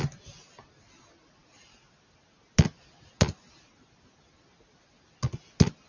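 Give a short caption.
Computer keyboard keystrokes: slow, irregular typing, a dozen or so sharp key clicks, some single and some in short runs.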